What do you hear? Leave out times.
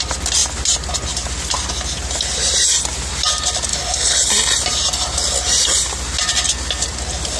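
A person slurping and sipping from a cup, with scattered small sharp clicks.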